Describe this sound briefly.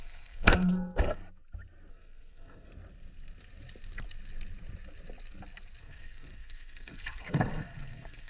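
Underwater sound picked up through a camera housing: a steady wash of water noise with faint scattered crackling. It is broken by a few sharp knocks.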